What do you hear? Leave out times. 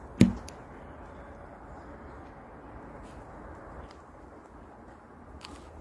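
A person's footsteps while walking, irregular steps and small knocks.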